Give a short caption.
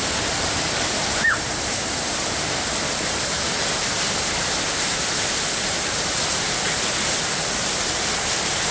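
Heavy rain pouring down steadily on roofs, aviary mesh and garden plants, with water running off the roof edges. A few brief bird chirps break through.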